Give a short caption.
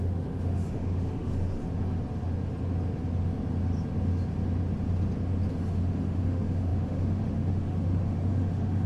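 Mercedes-Benz O 530 Citaro city bus diesel engine running at idle with a regular low throb.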